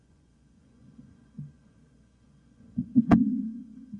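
A steady low hum over quiet room sound. About three seconds in come a few low thumps and one sharp knock from the lectern microphone being handled.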